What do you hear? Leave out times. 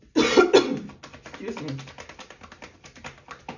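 A deck of tarot cards being shuffled by hand.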